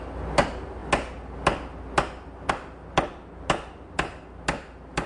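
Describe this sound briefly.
Steady metal hammer blows on a seized U-joint in a bush hog drive shaft, heated first, to drive it loose.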